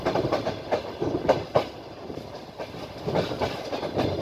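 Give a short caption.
Passenger train under way, heard from inside the carriage: the wheels clatter over rail joints and points in a dense, irregular clickety-clack over a steady rumble.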